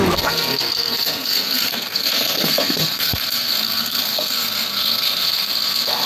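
Battery-powered Thomas toy train's small motor whirring faintly with a steady high whine, its wheels clicking and rattling along plastic track. A sharper knock near the end.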